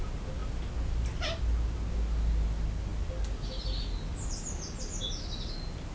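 Domestic cat giving a short mew that falls in pitch, about a second in, a cat meowing at birds outside the window.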